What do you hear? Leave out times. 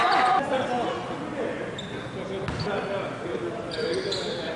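Basketball arena sound: crowd noise and a ball bouncing on the hardwood court.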